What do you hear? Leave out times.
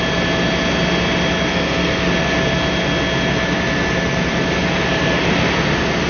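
Tour helicopter heard from inside the cabin in flight: a loud, steady rush of turbine and rotor noise, with several constant high whining tones over a low hum.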